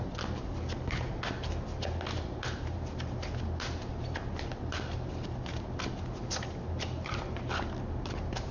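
A deck of tarot cards being shuffled by hand: irregular short clicks and flicks of card against card, one or two a second, over a steady low hum.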